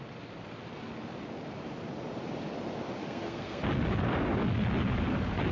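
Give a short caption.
A steady rumble like aircraft engines in flight.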